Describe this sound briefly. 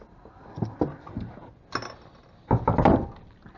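Objects handled and set down on a wooden workbench: scattered light knocks and clatter.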